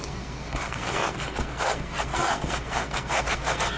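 Foam being scraped away by hand with an abrasive tool: a run of rubbing, rasping strokes, about two a second, tearing out bits of foam.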